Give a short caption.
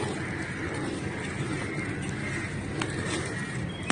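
Basil leaves rustling and small stems snapping as sprigs are picked by hand.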